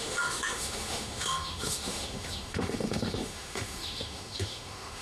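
Hands kneading bread dough in a large enamel bowl: a few knocks and pressing thumps, the loudest about two and a half seconds in, with small birds chirping in the background.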